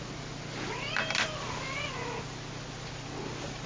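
Domestic cat meowing: a drawn-out meow about a second in and a shorter, fainter one around two seconds. Two sharp clicks come during the first meow.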